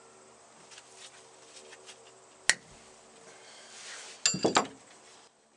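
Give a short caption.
Metal hand tools clicking and clinking against the Sherp's brake caliper hardware as it is being removed.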